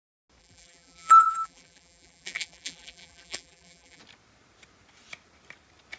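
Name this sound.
split-flap display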